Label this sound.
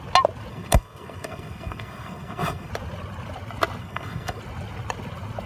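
tin can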